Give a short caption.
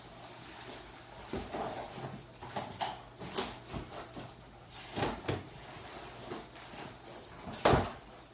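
Cardboard box and plastic wrap being torn open and handled: rustling, scraping and a string of sharp knocks.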